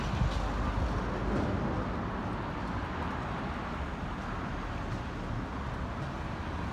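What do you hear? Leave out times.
Street traffic.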